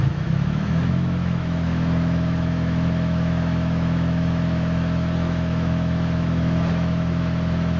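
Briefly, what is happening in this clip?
Crane truck's engine running to power the Terex Telelect C5050 crane's lift.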